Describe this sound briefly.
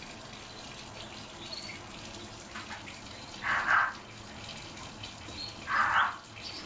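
Caged songbirds calling: scattered short call notes and faint high chirps.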